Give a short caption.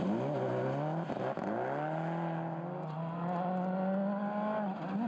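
Rally car engines at full load, revving up in steps through the gears and dropping back on the lift between corners, one car after another. The first car is a Mitsubishi Lancer Evo IX.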